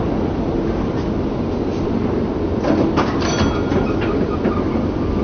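Tram running along its track: a steady rumble of wheels on rails, with a cluster of sharp clicks and knocks about two and a half to three and a half seconds in and a brief faint squeak near the end.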